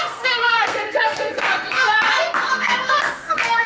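Several sharp hand claps at uneven intervals over high-pitched voices talking.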